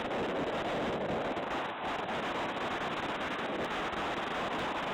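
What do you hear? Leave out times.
Jet ski running at speed across choppy water, heard as a loud, steady rush of wind blasting the microphone, with the engine and spray beneath it.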